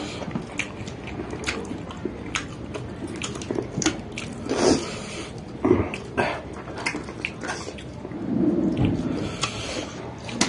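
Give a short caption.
Close-miked chewing and biting of chicken and rice, with many soft, irregular mouth clicks and smacks.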